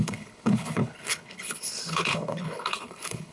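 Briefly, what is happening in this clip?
Handling of a stamping platform: scattered sharp clicks and knocks from its hinged clear lid and the small magnets holding the card, with rubbing and sliding of card on the mat between them.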